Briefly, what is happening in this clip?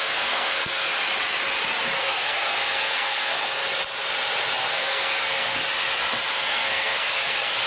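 Vacuum cleaner running steadily as its nozzle is pushed over a carpet: a constant rushing hiss with a motor whine held at one pitch.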